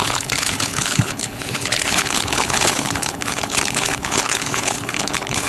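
Thin plastic parts bag crinkling and crackling continuously as it is handled and pulled at to get it open.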